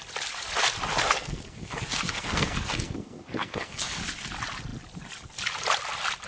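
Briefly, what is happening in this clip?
Irregular squelching and splashing of footsteps through mud and shallow water.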